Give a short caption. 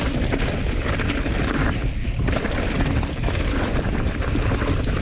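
Wind rushing over the microphone of a mountain bike camera, mixed with the tyres and bike rattling over a rocky dirt trail, steady throughout.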